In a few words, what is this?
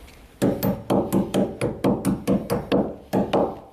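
stapler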